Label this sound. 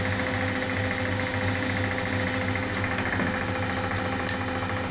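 milling machine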